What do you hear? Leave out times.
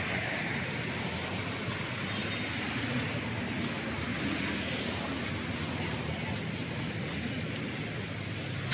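Street ambience of road traffic, cars and motorbikes passing, with a steady low hum underneath.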